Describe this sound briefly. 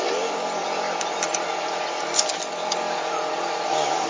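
Hacksaw blade sawing into a black plastic project box by hand, a stroke-by-stroke rasping scrape with many sharp clicks.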